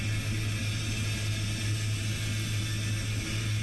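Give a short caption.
1984 Peterbilt diesel truck at highway cruise, heard inside the cab: a steady low engine drone over road and wind noise.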